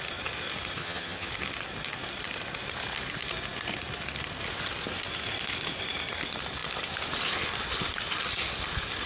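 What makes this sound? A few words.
campfire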